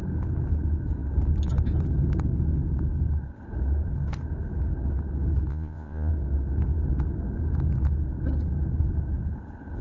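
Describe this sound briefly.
Car cabin noise while driving: a steady low rumble of engine and tyres on the road, with a few faint clicks and ticks.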